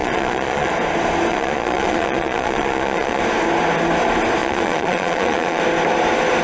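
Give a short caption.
Snowmaking cannon running close by: a loud, steady whirr with several constant hum tones under a hissing spray.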